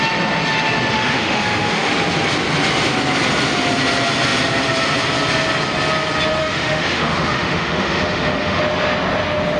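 Boeing 777's twin GE90 turbofan engines at climb power just after takeoff: a steady, loud jet roar with a whine that slowly falls in pitch as the aircraft climbs away.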